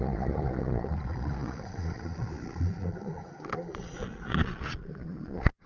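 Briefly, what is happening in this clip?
Muffled underwater noise picked up through a camera housing: a scuba diver's regulator breathing.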